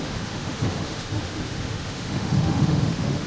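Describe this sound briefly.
Thunderstorm.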